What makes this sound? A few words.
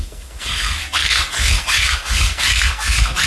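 rubbing on cardboard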